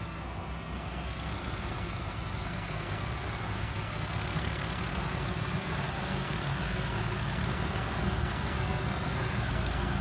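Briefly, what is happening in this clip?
Class 37 diesel locomotive's English Electric V12 engine working hard at full power as it pulls away, growing steadily louder as it approaches.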